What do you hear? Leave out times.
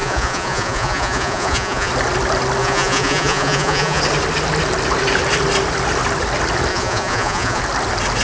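Shallow stream rippling and trickling over rocky shallows in an even, steady wash.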